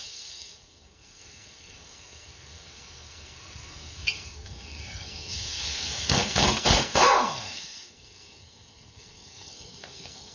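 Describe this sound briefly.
Pneumatic impact wrench taking the bolts out of a diesel engine's crankshaft pulley: several short, loud bursts of the tool hammering with its air exhaust hissing. The last burst is the longest, and the first and last wind down in pitch as the trigger is let go. Between the bursts there is a steady air hiss.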